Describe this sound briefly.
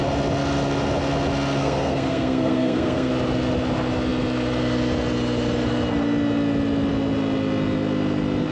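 Honda CRF250F's single-cylinder four-stroke engine under way. It holds steady revs.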